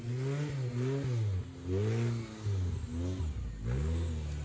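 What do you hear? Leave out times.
Modified off-road competition 4x4's engine revving in repeated throttle blips.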